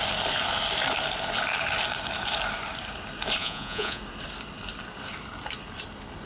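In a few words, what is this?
simmering fruit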